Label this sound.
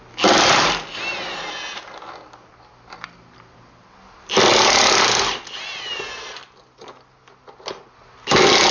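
impact wrench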